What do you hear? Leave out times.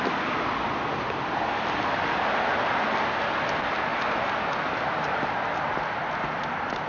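Footsteps crunching through brush and leaf litter.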